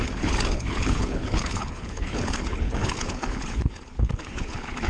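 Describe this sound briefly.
Mountain bike descending a dirt trail at speed: tyres rolling and crunching over dirt and roots, with wind noise on the action camera's microphone and a run of knocks from bumps.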